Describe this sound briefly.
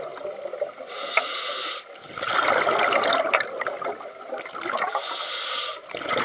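Scuba diver breathing through a regulator underwater: a hiss on each inhale and a rush of bubbles on each exhale, about six breaths.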